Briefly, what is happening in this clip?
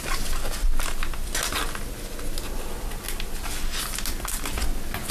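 Soft rustling and light clicks of trading cards and a thin clear plastic card sleeve being handled.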